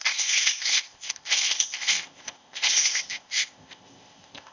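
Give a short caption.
A 1930s Keim tin clockwork walking dog: a run of metallic clicks and rattles.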